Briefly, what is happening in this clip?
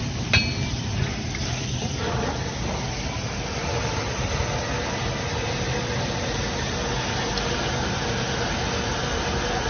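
Tap water running steadily onto a cutting board while a cleaver cuts through king crab.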